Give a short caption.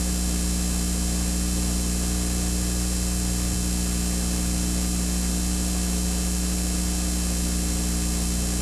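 Steady low electrical hum with a layer of hiss over it; nothing else happens.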